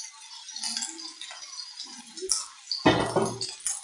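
Light clinks and taps as seasoning is shaken from a plastic container into an iron kadai of sliced potatoes, with one louder thud about three seconds in.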